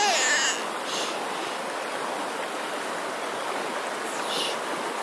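Flood-swollen river rushing steadily past the bank. A brief high-pitched shout rises over it at the very start.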